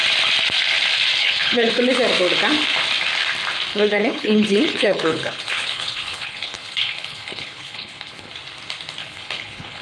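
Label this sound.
frying food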